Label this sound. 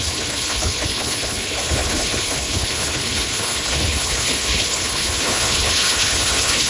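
frying bacon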